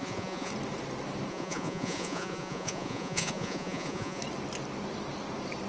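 Eating sounds: quiet chewing of soft fried radish cake and a plastic fork clicking against a plastic food container, a few short sharp clicks, the loudest about three and a half seconds in, over a steady background hiss.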